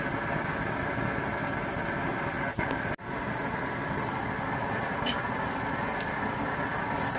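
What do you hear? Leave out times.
Home-built waste-oil drip stove burning used engine oil, its flame and electric blower fan running with a steady rushing noise.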